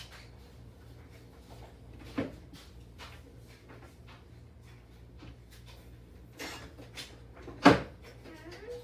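Rummaging in a low kitchen cabinet: a few scattered knocks and clatters of things being moved, the loudest about eight seconds in, over a low steady hum.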